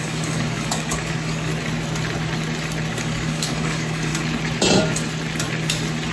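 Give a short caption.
Sauce simmering in a frying pan while metal tongs clink against a stainless steel bowl and the pan as pieces of salmon head are laid in.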